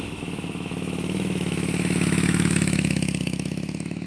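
Motorcycle engine running, growing louder to a peak in the middle and easing off near the end.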